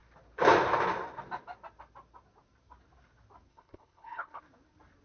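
Chicken giving a loud squawk followed by a run of clucks that trail off, with another short cluck a few seconds later.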